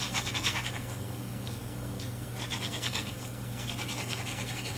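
Tip of a squeeze bottle of glue scratching along cardstock as a line of glue is drawn, in about three short stretches of rapid fine scraping.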